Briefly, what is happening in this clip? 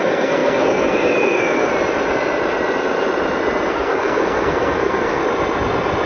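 Radio-controlled model heavy trucks running.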